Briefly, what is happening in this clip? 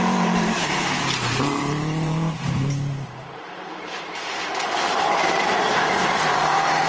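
Rally cars driven hard on gravel stages, one after another.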